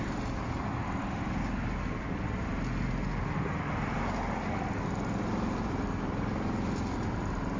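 Predator 3500 inverter generator's single-cylinder four-stroke engine running steadily.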